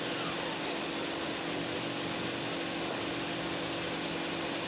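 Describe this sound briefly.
Toyota SUV's engine idling steadily.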